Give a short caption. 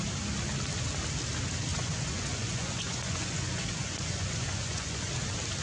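Steady rain falling on tree foliage: an even hiss with a few sharper drops ticking now and then.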